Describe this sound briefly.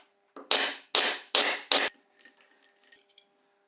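An air-powered brad nailer firing repeatedly, driving nails through stacked, glued plywood strips to hold the laminations together. The sharp shots come in quick runs.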